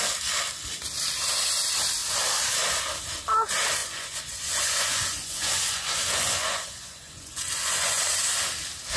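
Long grass being cut and gathered by hand: stalks swishing and tearing in repeated strokes, roughly one a second.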